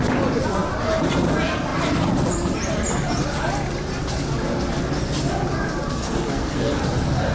Baisha, Hainan, China - Guanyua junction on a Saturday morning
Guanyua junction on a Saturday morning. Busses criss-crossing the county–and island–interchange on the side of the street here. Recorded on a Sony PCM-M10 with build-in microphones.